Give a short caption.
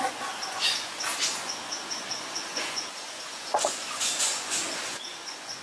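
Forest ambience of insects trilling in a high, evenly pulsing buzz over a steady hiss.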